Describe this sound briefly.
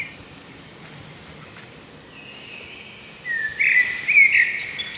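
Bird calls over a steady background hiss of open country.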